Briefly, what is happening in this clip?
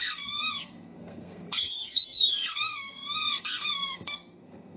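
Rubber squeaky toy ball squeezed again and again, giving loud high squeaks that waver and arch in pitch.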